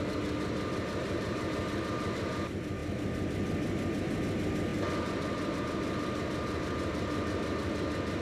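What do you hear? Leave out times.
Large engine running steadily in an enclosed engine room, a loud continuous machinery noise with steady tones.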